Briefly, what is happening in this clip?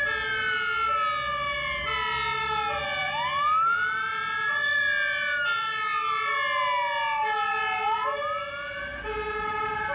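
Fire engine sirens. A two-tone hi-lo horn alternates steadily throughout.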